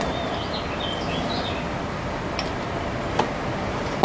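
Two sharp metallic clicks close together about four seconds in, as a steel rule and a small lathe chuck are handled and set down on the bench tray. Faint high chirps in the first couple of seconds.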